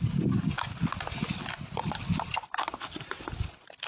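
Handling noise: a run of irregular light clicks and taps, with a short quiet gap just before the end.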